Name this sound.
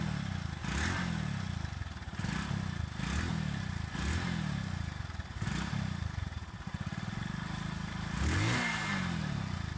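motorcycle engine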